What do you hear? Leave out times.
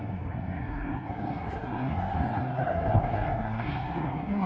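Drift cars sliding through the corners: engines revving up and down under a steady, wavering tyre squeal.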